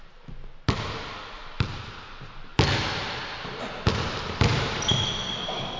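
A basketball dribbled hard on a hardwood gym floor, about five bounces roughly a second apart, each echoing in the hall. Sneakers squeak on the floor in the second half.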